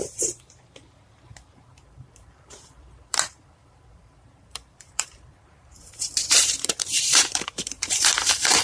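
A handmade paper surprise packet being opened by hand. There are a few light paper clicks and one sharper snap about three and a half seconds in. From about six and a half seconds in come dense paper crinkling and tearing as the packet is pulled open.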